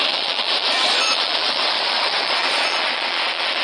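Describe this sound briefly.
A steady rushing hiss of noise from the ambient soundtrack, slowly fading out.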